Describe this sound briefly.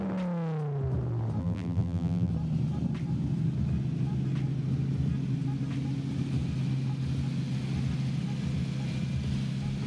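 Dodge Viper 8.3-litre V10 swapped into a Ford Sierra being revved: a few sharp blips up and down.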